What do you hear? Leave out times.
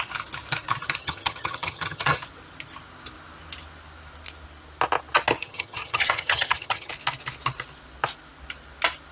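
Small hand screwdriver driving the screws of a plastic laptop bottom cover back in.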